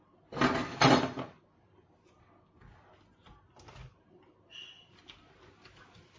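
A loud rustling, scraping burst lasting about a second, about half a second in. Then scattered faint clicks and small wet handling sounds as kitchen shears cut at the inside of a raw fish on a wooden cutting board.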